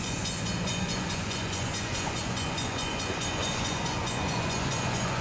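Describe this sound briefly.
Freight train of covered hopper cars rolling past close by, steel wheels clacking steadily over the rail joints.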